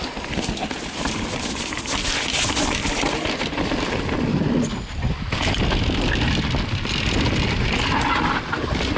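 Wind buffeting the microphone of a camera riding along on a bike through dirt jumps, with tyre and frame noise and scattered knocks. A sharp knock about five and a half seconds in.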